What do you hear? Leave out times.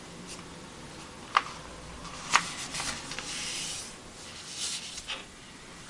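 A sheet of paper being folded by hand on a cutting mat: soft rustling and hands brushing along the paper to crease the fold.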